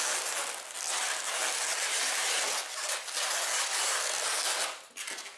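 Latex modelling balloon being rubbed and twisted by hand, with a dense squeaking, rasping rubbing that stops about four and a half seconds in.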